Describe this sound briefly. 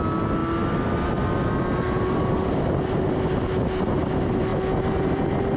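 Motorcycle engine running at cruising speed under heavy wind rush on the microphone.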